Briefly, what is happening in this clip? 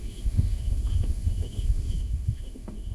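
Night chorus of insects.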